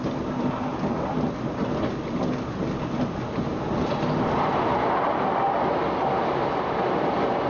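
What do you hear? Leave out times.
Cabin running noise of a Sonic tilting limited express train at speed: a steady rumble of wheels on rail.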